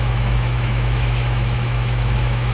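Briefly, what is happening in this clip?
A steady low hum throughout, with a few faint clicks and rustles over it.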